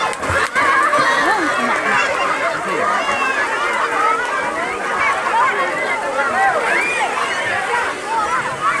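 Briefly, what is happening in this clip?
Many children's voices chattering and calling out over one another, with some light splashing of water.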